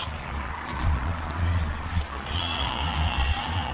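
Small battery motor of a toy bubble gun whirring with a steady high whine when the trigger is pulled: once briefly at the start, then again for over a second in the second half. A low rumble runs underneath.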